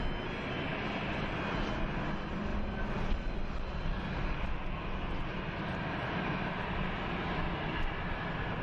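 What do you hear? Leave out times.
Jet noise from a Bombardier Global Express business jet landing.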